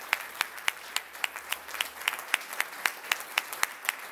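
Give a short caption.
Audience applauding.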